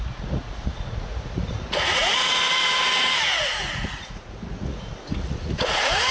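Husqvarna T536LIXP battery chainsaw triggered twice. Each time its electric motor and chain whine up to a steady high pitch, hold it about a second, then wind down. Low rustling and rumble come before the first run.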